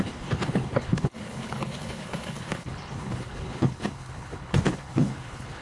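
Scattered clunks and knocks of equipment being handled in the back of a van, a few sharper ones about a second in and again in the second half.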